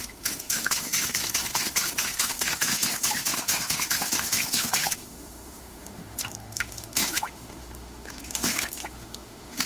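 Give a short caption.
Shallow water splashing and trickling in an inflatable paddling pool as a baby moves and plays in it. It comes and goes.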